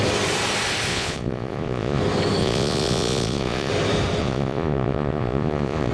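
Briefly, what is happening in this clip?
NZR Jb-class steam locomotive 1236 rolling slowly while being shunted: a steady rumble and rattle of wheels and running gear.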